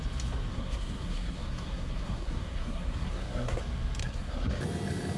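Hands handling small hardware and tools, with a few faint clicks and a knock about four and a half seconds in as something is set down, over a steady low rumble.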